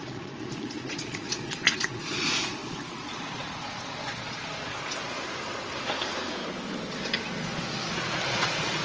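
Warm spring water trickling and dripping over rock in a small rock hollow, a steady splashing hiss with scattered drips. Brief rustles and knocks of clothing and a hand on the rock come and go over it.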